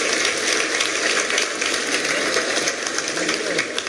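A conference audience applauding: a dense, steady crackle of many hands clapping through the whole pause.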